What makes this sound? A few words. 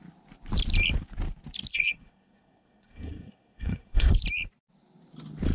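chickadee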